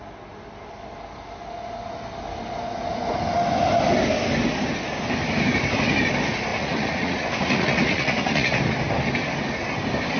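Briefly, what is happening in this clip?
A WAP-7 electric locomotive hauling an express of LHB coaches approaches at speed with a steady whine that grows louder.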